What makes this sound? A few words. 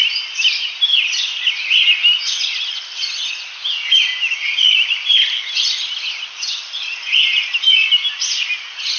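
bird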